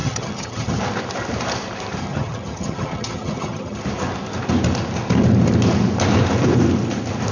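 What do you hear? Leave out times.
Hoofbeats of a horse cantering on the soft sand footing of a riding arena, in a steady rhythm that swells louder several times as the horse passes close.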